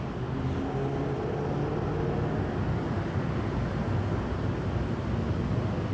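A heavy vehicle's engine runs close by, its hum clearest in the first two or three seconds, over a steady rush of noise.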